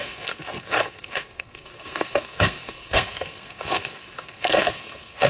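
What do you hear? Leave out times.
Machete chopping into a green bamboo stem.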